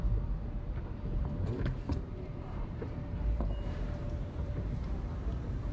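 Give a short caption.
Airport terminal hall ambience: a steady low rumble of building and crowd noise with indistinct voices, a faint intermittent tone, and a few sharp clicks or knocks.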